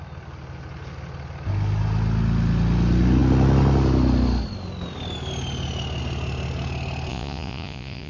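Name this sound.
diesel truck engine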